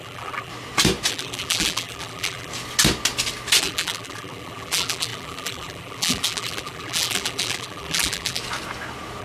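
Crumpled foil ball cat toy crackling and skittering in a fabric storage bin as a hand pushes it around, in about eight short bursts of sharp crinkly clicks from about half a second in.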